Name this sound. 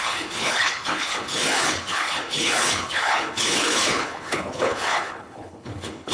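hand plane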